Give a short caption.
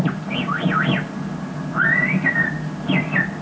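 A person whistling imitations of bird calls: a run of short chirps and quick rising and falling whistled glides, over a steady low hum.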